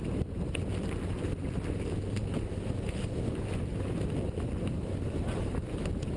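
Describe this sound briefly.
Turbocharged Subaru flat-four rally engine running hard on a dirt stage, its pitch rising and dropping with throttle and gear changes, with wind buffeting the body-mounted microphone and occasional sharp clicks.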